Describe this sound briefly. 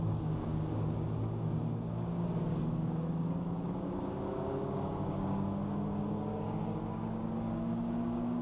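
Race car engine heard from inside the stripped, caged cabin, running hard around a road course: its pitch climbs and drops over and over with acceleration, gear changes and lifting for corners.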